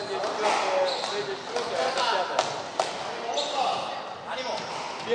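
Squash ball being struck and hitting the court walls: several sharp knocks at irregular spacing, with voices in the hall.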